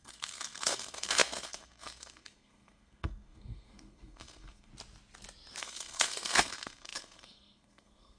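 Foil trading-card pack wrapper crinkling and tearing in two bursts as packs are opened, with cards being handled. There is a single light knock between the bursts.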